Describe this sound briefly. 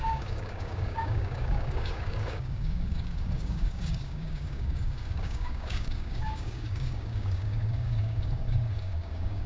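Engine of a Hyundai light truck converted to run on railway track, running with a steady low rumble.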